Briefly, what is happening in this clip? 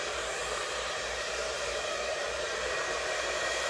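A handheld hair dryer running steadily and faintly, blowing out wet acrylic paint across a canvas.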